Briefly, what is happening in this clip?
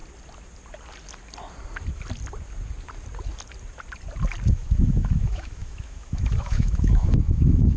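Kayak paddling: paddle strokes dipping and dripping in the river, with small splashes throughout.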